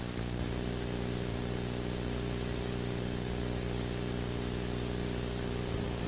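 Steady electrical hum with tape hiss from video-tape playback that carries no programme sound. The hum gets a little louder about half a second in.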